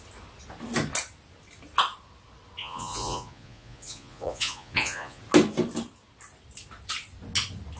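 Close-up eating sounds: bites into crisp Korean pear slices and chewing of soft rice cake, with wet lip smacks and scattered sharp clicks.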